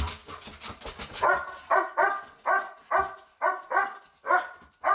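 Doberman barking over and over, about two barks a second, starting about one and a half seconds in. Before that, claws clatter on a hard floor as the dogs run up.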